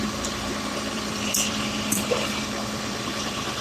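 A vehicle engine idling steadily, a low even hum, with two faint short ticks about one and a half seconds in.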